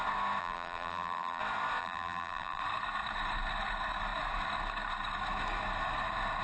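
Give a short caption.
Racing engine of a winged dirt-track modified running hard, heard loud from inside the cockpit. Its pitch dips and climbs again a few times as the car lifts off the throttle for the turns and drives back out of them.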